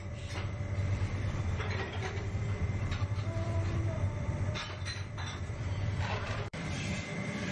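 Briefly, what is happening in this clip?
Steady low rumble and hum of commercial kitchen oven and fan machinery, with a faint steady high whine and a few light clatters.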